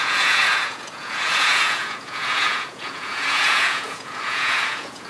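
Three-omni-wheel robot base, driven by geared Maxon motors, oscillating back and forth under a sinusoidal motor current. Its wheels and drive make a rasping, scraping sound that swells and fades about once a second.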